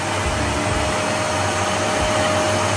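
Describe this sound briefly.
Household vacuum cleaner starting up and running steadily with a steady whine, its hose nozzle held on the valve of a vacuum storage bag to suck the air out of it.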